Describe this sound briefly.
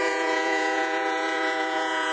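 A double-stack container freight train rolling past with a steady rumble.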